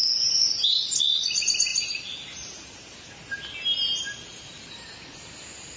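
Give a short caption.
Rainforest ambience.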